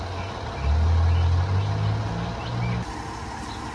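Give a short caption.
Fire apparatus diesel engines idling in a series of cut-together clips, a steady low running sound that changes abruptly at each cut.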